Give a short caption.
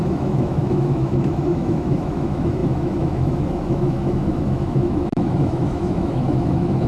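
Steady cabin drone of an airliner in cruise: engine and airflow noise with a low hum, heard from inside the cabin at a window seat.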